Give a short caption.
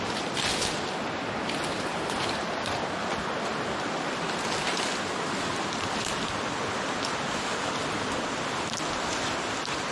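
Steady rush of river water flowing below a log footbridge, with a few brief snaps and rustles of brush and footsteps while crossing.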